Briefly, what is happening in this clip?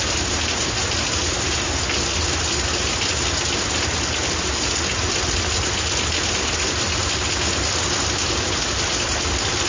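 Steady rain falling on the leaves of garden trees and shrubs: an even hiss made up of countless fine drop ticks, with a low steady rumble underneath.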